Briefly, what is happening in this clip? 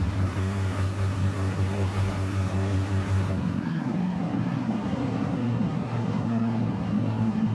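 Mark III bridge erection boat's diesel engine running under power, with water churning in its wash.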